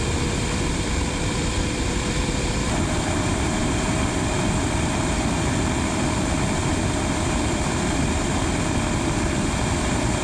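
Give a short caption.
Steady rush of airflow and jet engine noise from a camera mounted on the outside of a Blue Angels F/A-18 Hornet in formation flight.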